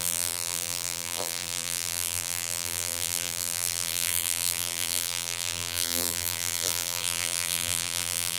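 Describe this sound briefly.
Fish steaks sizzling steadily as they shallow-fry in hot oil in a wok, with a few light taps and scrapes of a spatula as the pieces are turned.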